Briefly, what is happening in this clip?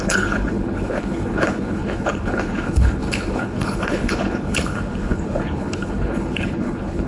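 Close-up mouth sounds of eating sea snails in sauce: chewing and sucking.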